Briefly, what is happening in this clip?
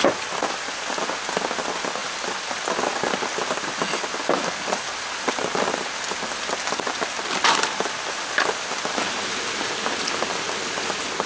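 Steady rain falling on a surface, an even hiss of patter.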